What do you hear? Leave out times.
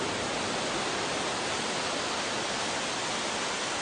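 Ocean surf.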